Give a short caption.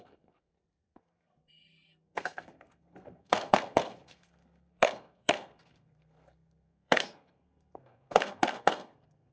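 A 9mm Dan Wesson 1911 pistol fired in quick pairs and threes, about twenty shots in all.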